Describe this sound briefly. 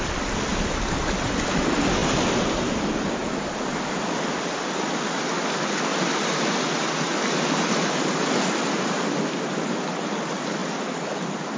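Sea surf washing and breaking over the rocks in a steady rush.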